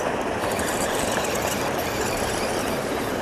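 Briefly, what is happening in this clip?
Water gushing steadily from a spillway culvert pipe and splashing into the pool below.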